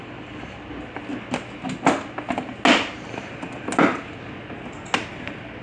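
Hard plastic knocks and clicks as a tinted plastic windscreen is pressed into place on a ride-on toy car's plastic body: a scattering of sharp taps, the two loudest about a second apart midway through.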